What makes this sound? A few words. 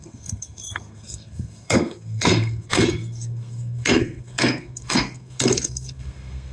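hammer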